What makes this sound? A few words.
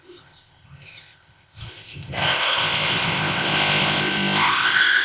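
electric drill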